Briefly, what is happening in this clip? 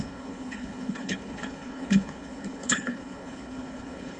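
Scattered light metallic clicks and clinks of a hand tool and bolts being worked into a steel front differential skid plate from underneath a Jeep.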